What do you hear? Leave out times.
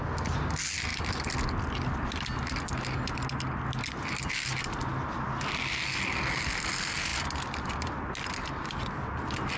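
Metal via ferrata carabiners clicking and scraping on the steel safety cable, with repeated short clicks throughout and bursts of leaves and branches brushing past.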